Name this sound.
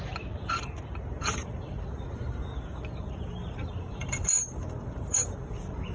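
ferro rod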